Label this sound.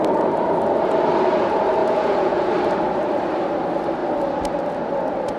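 drone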